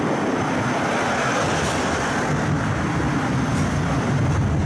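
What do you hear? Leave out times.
Siemens Combino low-floor tram running steadily: a continuous rumble of wheels on rail and running gear heard inside the car, with a faint high-pitched tone now and then.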